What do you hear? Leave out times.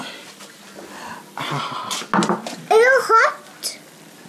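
A young child's voice making short wordless sounds in two bursts.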